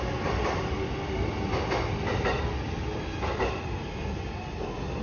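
Commuter train running through the station: a steady rumble with several clanks of the wheels over the rails.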